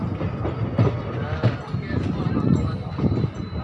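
Passenger train coach running on the track, with a steady rumble underneath and a few irregular sharp clacks as its wheels cross rail joints and points.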